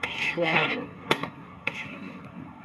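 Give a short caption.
Steel utensils clinking and scraping against a steel pot and steel bowls as halwa is served out.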